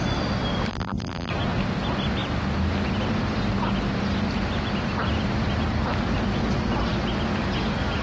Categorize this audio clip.
Soundscapes > Urban